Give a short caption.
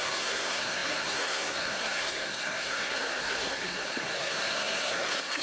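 Hole saw in a milling-drilling machine spindle boring through a pine board, a steady dense cutting noise over the machine's running hum.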